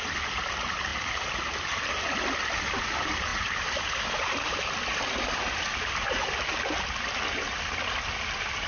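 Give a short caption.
Shallow stream water running steadily over rock, a constant rush that starts abruptly a moment in after a brief dropout.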